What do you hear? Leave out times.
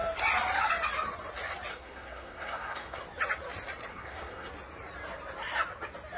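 A large flock of black Kadaknath chickens clucking continuously.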